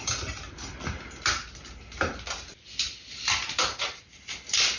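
Scattered light clicks and small metallic rattles from a metal electrical junction box and its flexible metal conduit being handled at the ceiling as wires are worked into the box; the loudest click comes near the end.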